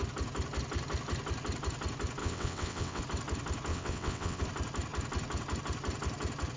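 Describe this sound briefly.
Engine of a straw baler running steadily under load, with an even, rapid pulsing beat.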